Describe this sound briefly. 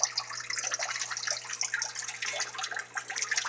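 Steady running water trickling and splashing into a reptile enclosure's pool, over a low steady hum.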